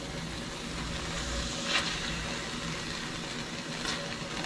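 Shrimp frying in hot olive oil in a pan, a steady sizzling hiss. A brief louder tick about two seconds in, and a fainter one about four seconds in.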